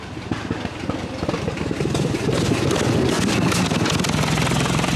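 1911 Fiat S76's 28.4-litre four-cylinder engine running with a rapid, uneven beat of exhaust firing, getting louder as the car comes closer and passes, flames spitting from its exhaust ports.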